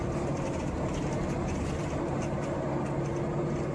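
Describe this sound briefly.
Volvo Super Olympian bus's Volvo D10A diesel engine and ZF 5HP590 automatic gearbox heard from inside the cabin: running with whines falling in pitch.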